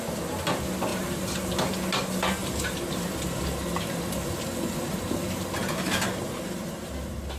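Fried rice sizzling in a wok over a gas burner while a metal ladle scrapes and clanks against the wok as the rice is stirred and tossed. The sizzle runs steadily under a few sharp ladle clanks, the loudest about two seconds in.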